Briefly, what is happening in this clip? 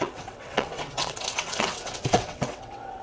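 Trading-card boxes and a foil-wrapped card pack being handled on a tabletop: scattered short clicks and rustles.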